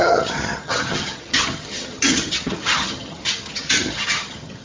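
A few light knocks and clicks, about half a dozen at an uneven pace, over faint room background.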